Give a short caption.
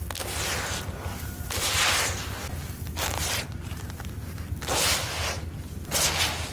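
Dry, grainy sand-cement crumbles (sandment) being scooped, squeezed and poured by hand in a basin.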